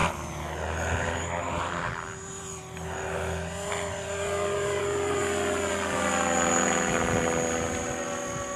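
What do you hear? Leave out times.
Align T-Rex 500 electric radio-controlled helicopter in flight: a high whine from the motor and gears over the buzz of the rotor blades. Its pitch and loudness swell and fall as it moves across the sky.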